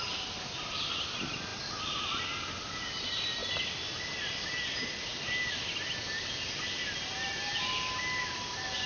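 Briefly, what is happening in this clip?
Dawn chorus of many wild songbirds calling and singing over one another.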